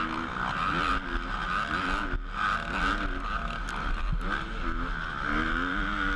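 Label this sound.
dirt bike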